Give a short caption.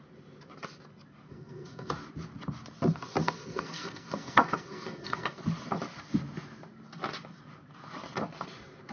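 Pages of a glossy album photobook being turned and handled: quick paper flicks and rustles in irregular bursts, with short pauses between page turns.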